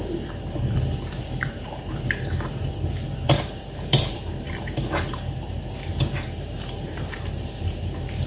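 A person chewing mango and puto maya (sticky rice cake), quiet mouth sounds throughout. Two sharp clicks of a fork against the plate come about three and a half seconds in, half a second apart.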